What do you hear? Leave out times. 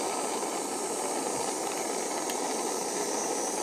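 Steady hiss of a gas canister stove burner and water boiling in an aluminium Trangia mess tin as the pasta cooks.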